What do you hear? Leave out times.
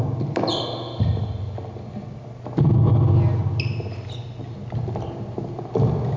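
A series of thumps and knocks.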